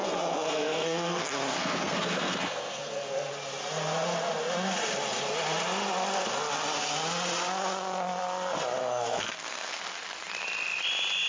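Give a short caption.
Rally car at speed on a gravel stage: the engine revs up hard and drops back again and again as it shifts through the gears, over a steady rush of tyre and gravel noise.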